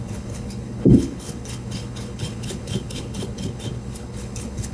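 Paintbrush dry-brushing acrylic paint onto a ceramic duckling: a fast, scratchy back-and-forth of bristles on the glazed-looking surface, about four or five strokes a second. About half a second in there is a single dull thump.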